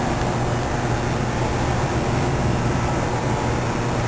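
Steady low hum with an even hiss over it, the constant background of live switchgear and running plant equipment in a power plant's electrical room.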